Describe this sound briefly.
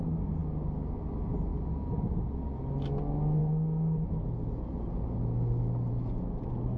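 Porsche 911 (991) Carrera GTS's naturally aspirated 3.8-litre flat-six heard from inside the cabin at speed on a racetrack, over tyre and road noise.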